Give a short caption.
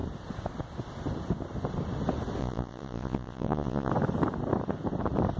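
Waves breaking and washing over a rocky shore, mixed with wind buffeting the phone's microphone.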